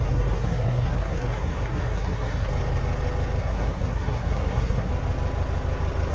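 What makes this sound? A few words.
dozer engine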